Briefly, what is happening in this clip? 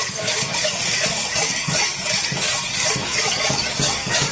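Bells jingling and clinking constantly on the costumes of a crowd of goat-dance (capra) performers, over a steady low rumble.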